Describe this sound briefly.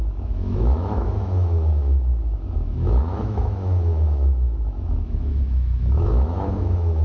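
Audi S3's turbocharged 2.0-litre four-cylinder revved repeatedly while standing still, through an ARMYTRIX valved aftermarket exhaust.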